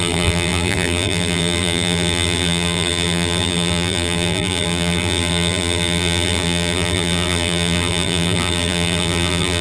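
A fishing boat's engine running steadily at cruising speed, a constant low hum, under the rush of the wake and wind along the hull.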